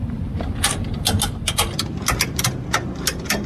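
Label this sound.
ratchet strap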